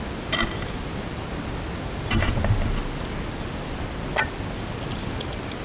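A fox squirrel feeding right at the microphone: three sharp clicks about two seconds apart, the middle one with a low bump and a moment of crunching after it.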